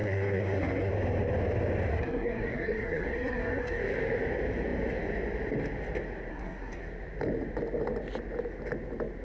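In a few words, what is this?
truck engine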